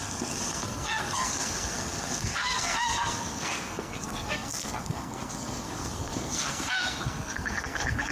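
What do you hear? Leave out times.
A gathered flock of geese, greylags among them, honking over and over, mixed with calls from ducks and other waterfowl close by.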